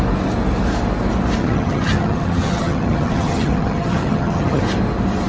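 A small paintbrush brushing finish onto carved wood, making faint scratchy strokes every second or so over a low steady hum.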